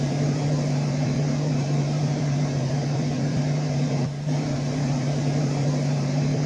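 A steady low machine hum with a hiss behind it, cutting out briefly about four seconds in.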